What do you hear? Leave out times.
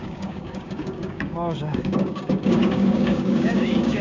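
Small electric turnip chopper running steadily, cutting turnips into shreds.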